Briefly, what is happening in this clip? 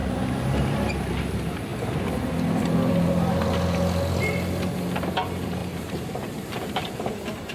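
Narrow-gauge 0-4-0 saddle-tank steam locomotive moving slowly, with a steady hiss of escaping steam and scattered clanks and clicks.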